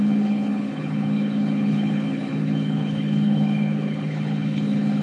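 Soft, steady low drone of a few held tones, like a background ambient pad, whose pitches shift about a second in.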